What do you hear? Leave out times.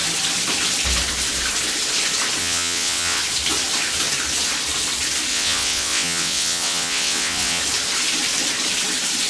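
Water gushing steadily out of the open wall supply pipe of a toilet flush valve and splashing onto the toilet, with the valve removed and the line open.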